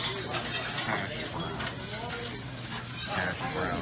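Background voices and kitchen clatter in a diner, over a steady low hum. A metal spatula clicks and scrapes on a flat-top griddle where hash browns are frying, with the sharpest click right at the start.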